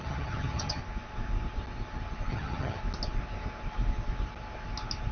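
Computer mouse clicking three times, each a quick double click, over near-silent room tone with a faint steady hum.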